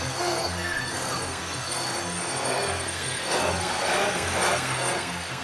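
Canister vacuum cleaner running steadily, its floor nozzle working over a shaggy rug.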